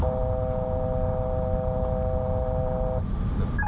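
Airbus A321 cockpit with the steady rush of engine and airflow noise. A steady three-note chord alert sounds for about three seconds, typical of the Airbus C-chord altitude alert. Near the end it is followed by short repeated beeps as the autopilot is switched off.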